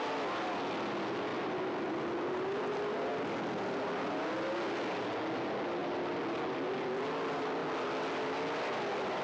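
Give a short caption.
Several oval-track race car engines running together at racing speed, their pitch rising and falling continually as the cars pass and work through the turns.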